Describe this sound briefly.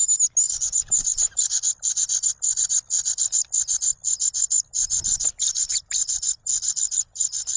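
Nestlings, a cuckoo chick among them, begging in the nest.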